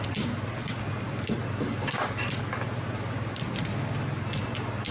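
Mahjong tiles clicking against the table and each other: about ten sharp, irregular clicks, the loudest a little past two seconds in, over a steady low hum.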